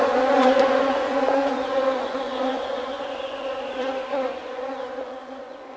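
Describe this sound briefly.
Buzzing of a flying insect: a steady hum with a few overtones, fading out slowly.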